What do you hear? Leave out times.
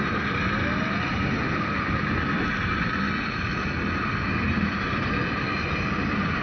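Water-balanced funicular car of the Lynton & Lynmouth Cliff Railway running down its steep track: a steady rumble of wheels on the rails with a constant high whine over it.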